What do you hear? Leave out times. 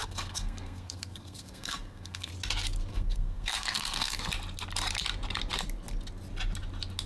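Tissue paper crinkling and tearing as it is peeled off an epoxy resin casting, with small clicks of metal binder clips being unclipped, over a low steady hum.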